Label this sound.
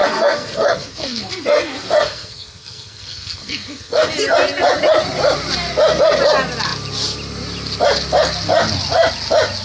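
animal calls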